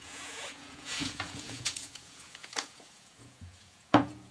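Rustling and scattered clicks and knocks of people getting up and changing seats at a table, picked up by the table microphones, with one loud, sharp knock about four seconds in.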